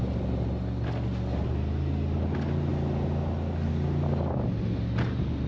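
27-foot Baja powerboat's engine droning steadily while underway, with wind rushing over the microphone and the hull slapping the chop several times.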